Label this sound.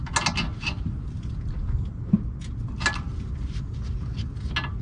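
wrench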